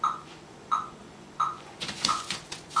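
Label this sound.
beep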